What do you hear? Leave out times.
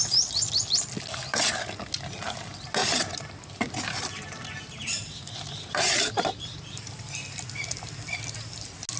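A metal ladle stirring thick daal chana in a cooking pot, with irregular scrapes and clinks against the pot.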